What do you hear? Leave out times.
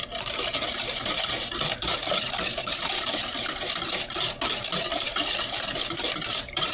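Wire balloon whisk beating instant pudding mixture in a stainless steel bowl, its wires scraping and clicking against the metal in quick continuous strokes, with a few brief pauses.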